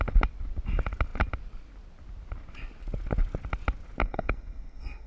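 Irregular clusters of sharp clicks and knocks over a low rumble as a rod and reel are worked against a plastic kayak hull during a fight with a big fish.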